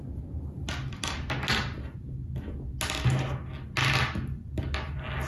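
Knit T-shirt yarn rustling as it is pulled through the fingers and the crocheted piece, in four or five short swishes, with one sharp click about one and a half seconds in.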